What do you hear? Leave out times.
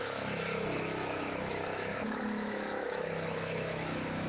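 Milwaukee M12 Hackzall (2420-20) cordless reciprocating saw with a wood blade.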